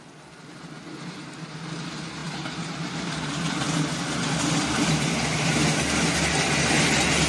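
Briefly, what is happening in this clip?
KiHa 85 series diesel multiple unit passing.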